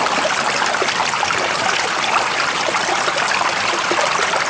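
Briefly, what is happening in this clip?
Water trickling briefly.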